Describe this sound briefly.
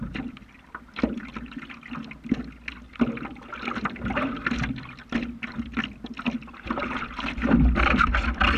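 Water sloshing and splashing against a stand-up paddleboard close to the microphone, with irregular paddle strokes dipping and pulling through the water.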